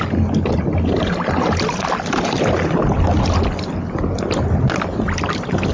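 Sea kayak moving through brash ice: many small ice chunks knock and scrape against the hull amid water sloshing, with one sharper knock about five seconds in.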